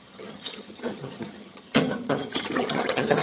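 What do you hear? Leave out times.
Stainless-steel ultrasonic cleaner being loaded: a few light metal clicks.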